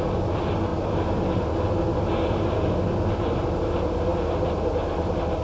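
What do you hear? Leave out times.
Factory machine tools cutting metal gun parts, running with a steady drone and hum over a low rumble.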